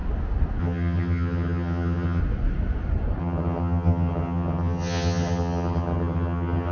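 Steady low rumble of a subway train crossing the Manhattan Bridge overhead, with a short hiss about five seconds in.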